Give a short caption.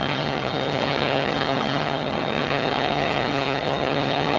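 A loud, steady engine drone with a low hum and no breaks.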